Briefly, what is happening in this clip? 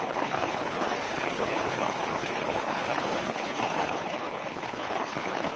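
Heavy rain falling steadily in a downpour, an even hiss of rain on the ground and roofs.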